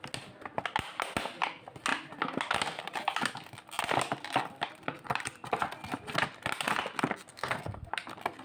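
Clear plastic packaging bags crinkling and rustling as they are handled and pulled open, an irregular run of sharp crackles.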